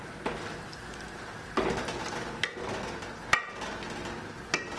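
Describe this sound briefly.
Liver stew sizzling in an aluminium pot just after a little water is poured in.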